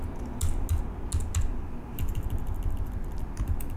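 Typing on a computer keyboard: irregular keystrokes, several a second, while text is being edited.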